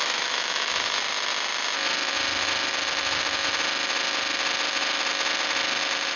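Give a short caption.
Small Tesla coil firing, its spark streamers giving a loud steady electric buzz.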